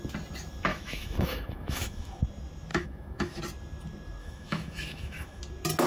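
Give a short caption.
Scattered light taps and scrapes of a knife blade against a tiled counter as it cuts through soft dough.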